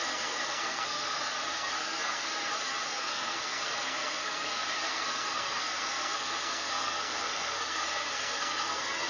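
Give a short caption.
Handheld hot-air dryer blowing steadily to dry fresh paint on a wooden cutout: an even rushing hiss with a faint motor whine underneath.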